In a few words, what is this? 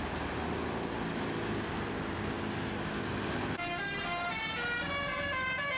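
bus horn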